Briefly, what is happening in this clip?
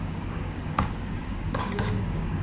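A handful of faint, scattered clicks and taps from a stylus writing on a pen tablet.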